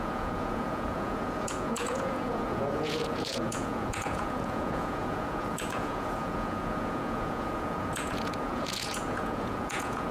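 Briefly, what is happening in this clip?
Mechanical key switches (Outemu) of a Zebronics Max Pro keyboard clicking as Fn key combinations are pressed to change the lighting mode. About a dozen separate keystrokes come at irregular intervals, some in quick pairs, over a faint steady high tone.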